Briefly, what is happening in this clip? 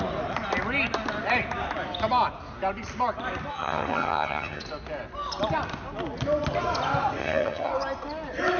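Basketball bouncing on a hardwood gym floor, mixed with scattered voices calling out, all echoing in the large gym hall.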